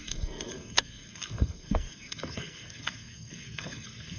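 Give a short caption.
A topwater popper being worked from a bass boat: small, irregular water splashes and short sharp clicks.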